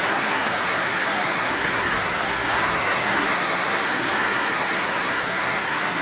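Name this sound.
rain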